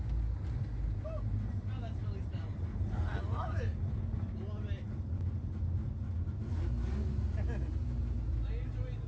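Barkas B1000 van's engine running while the van is driven, heard from inside the cab as a steady low rumble.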